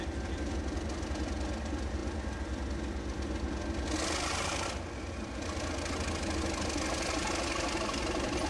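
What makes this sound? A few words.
diesel locomotive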